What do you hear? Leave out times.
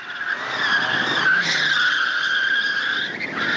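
Lada 2101 rally car driven hard and sliding: its four-cylinder engine revs up and down while the tyres squeal almost without a break, the squeal wavering in pitch.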